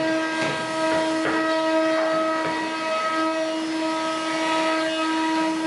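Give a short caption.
Multi-spindle CNC router with rotary axes running: its spindles whine steadily at several pitches over a rasping cutting noise as the bits carve wood blanks, with scattered short ticks.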